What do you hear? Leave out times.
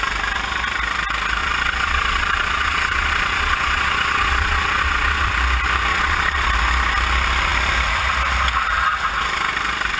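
Sodi RT8 kart's four-stroke engine running hard on track.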